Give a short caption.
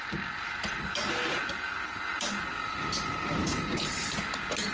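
Automatic wax injection machine running, with a steady high hum and irregular clicks and knocks as rubber molds are set onto and carried along its conveyor.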